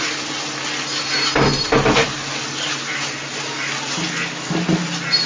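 Wooden spatula stirring and scraping a grated carrot and paneer mixture in a nonstick pan, with a few sharp knocks about one and a half seconds in and another cluster near the end. A steady low hum and faint sizzling run underneath.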